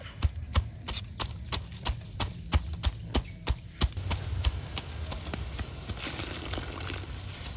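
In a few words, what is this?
boiling water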